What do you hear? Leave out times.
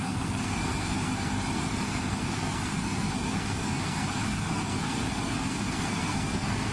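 Combine harvester running steadily while threshing rapeseed: a loud, even engine and machinery drone that holds the same pitch throughout.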